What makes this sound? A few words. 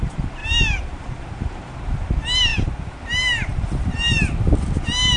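kitten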